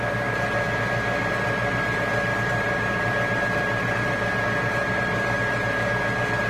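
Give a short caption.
Supermax YC-2VAS vertical milling machine running steadily, a constant motor hum under a high whine that shifts slightly in pitch a few times.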